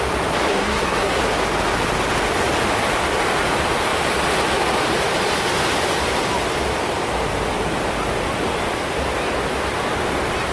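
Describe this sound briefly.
Ocean surf breaking and washing up the beach: a steady rushing that swells and eases slowly.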